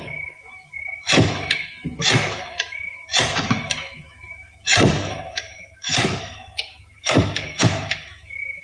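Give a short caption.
Telephone being dialled.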